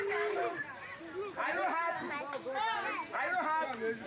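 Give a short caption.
A group of children shouting and calling out at once while they play, many high voices overlapping.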